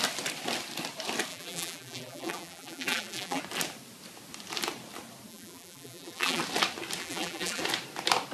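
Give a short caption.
Prairie dog scrabbling through a clear, ribbed plastic hose.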